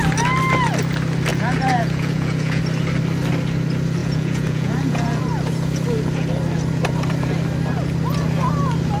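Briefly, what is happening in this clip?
Hoofbeats of a pair of carriage horses trotting on grass, under a steady low hum.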